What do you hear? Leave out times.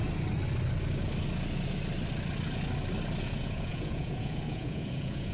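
Diesel locomotive and passenger train passing close by.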